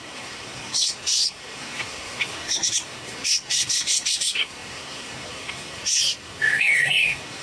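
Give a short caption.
Philippine bulbul calling over and over.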